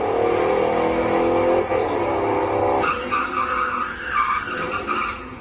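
A C4 Corvette's V8 engine running hard as the car pulls away. About three seconds in, it gives way to the squeal of a Ford Mustang's rear tyres spinning in a burnout.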